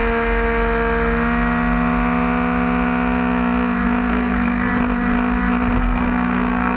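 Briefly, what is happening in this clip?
Tuned 50cc two-stroke racing scooter engine (Metrakit) held at high revs, heard from a camera on the scooter's tail.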